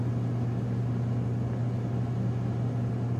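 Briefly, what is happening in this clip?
Steady low electrical hum.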